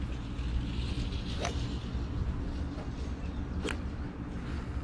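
Two sharp clicks about two seconds apart, the second louder, over a steady low rumble: a golf iron's head knocking against a ball at the hitting mat.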